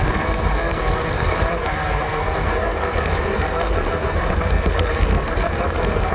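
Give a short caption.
Engine of a 350-class inboard racing hydroplane running steadily, heard on board from right behind the cockpit, with the rumble of the hull on the water.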